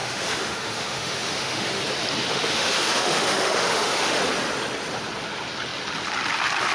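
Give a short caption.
Small waves washing against the shore.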